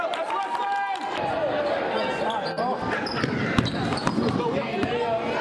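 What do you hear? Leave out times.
Live basketball game sound: a basketball bouncing on a hardwood gym floor, with players and spectators shouting.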